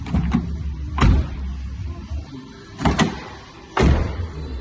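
Car doors, first a Honda's and then a Nissan's, opened by the exterior handle and shut. It comes as two pairs: a light double click of the latch, then about a second later a heavier door thud. The last thud is the loudest.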